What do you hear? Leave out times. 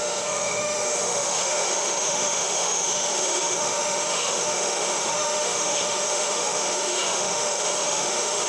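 Homemade steel bandsaw running without a cut.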